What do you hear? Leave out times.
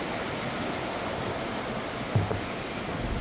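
Steady rushing of running water from a stream in a rocky ravine.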